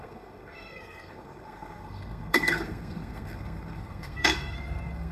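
A cat meows once, about half a second in. A metal ladle then clinks sharply against a metal wok a few times as greens are stirred in it.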